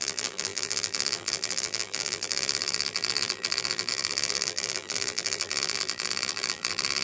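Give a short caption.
Commodore DPS-1101 daisy wheel printer printing: its hammer strikes the wheel's characters in a very loud, fast, continuous clatter.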